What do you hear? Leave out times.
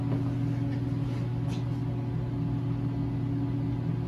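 A steady, unchanging low mechanical hum, with a few faint clicks.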